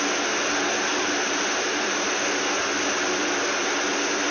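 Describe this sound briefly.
Aircraft engines running, heard as a steady roar inside a cargo hold, with a low steady hum of engine tones under the rushing noise.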